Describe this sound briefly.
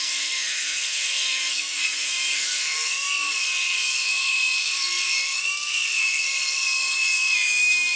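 A few light knocks.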